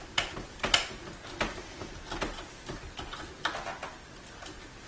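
Hand screwdriver driving a screw into a wooden mounting bracket, giving irregular sharp clicks and ticks as the screw is turned.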